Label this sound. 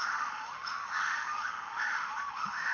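loon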